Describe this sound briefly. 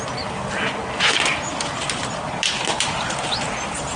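Footsteps through dry leaf litter and fallen sticks, with several sharp twig snaps underfoot.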